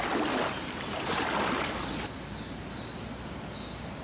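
Two splashing steps through shallow floodwater on a muddy path. About two seconds in the sound cuts off suddenly to a faint steady hiss with a few faint high chirps.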